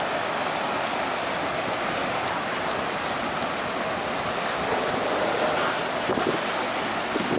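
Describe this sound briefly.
Steady outdoor noise of motorboat traffic and water on a canal, with wind on the microphone.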